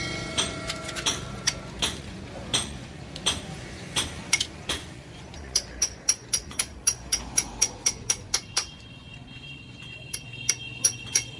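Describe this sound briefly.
Metal tools and gearbox parts clinking and tapping against each other during truck gearbox assembly.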